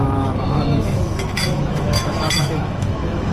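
Restaurant table din: several people talking over a steady background of voices, with plates, glasses and cutlery clinking a few times in the middle.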